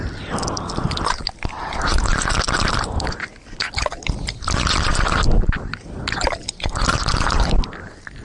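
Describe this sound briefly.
Close-miked ASMR trigger sounds: a dense, uneven run of small clicks and scratchy, crackly noises with no voice.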